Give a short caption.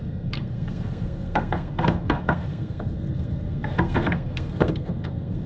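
Carrier heat pump air handler running with a steady low hum.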